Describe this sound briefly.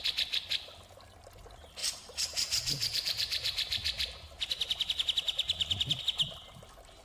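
Grey-cheeked bulbul (cucak jenggot) singing harsh, rattling phrases of rapid repeated notes.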